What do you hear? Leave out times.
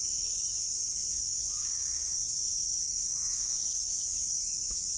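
Insects shrilling steadily in a continuous high-pitched drone, with a few sharp ticks.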